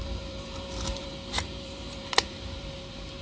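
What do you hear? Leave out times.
Wooden CubeSat frame pieces clicking and knocking as a sidewall's tabs are pushed into the friction-fit slots of the base plate. About a dozen scattered sharp taps come with soft handling noise between them, over a faint steady hum.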